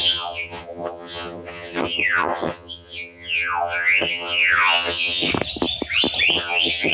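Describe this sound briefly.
Several aviary birds calling: sharp chirps and falling whistled sweeps.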